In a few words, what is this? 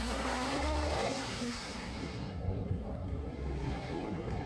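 race car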